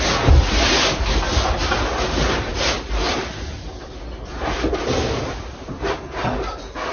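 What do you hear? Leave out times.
Peel-and-stick wallpaper being handled and rubbed against a wall.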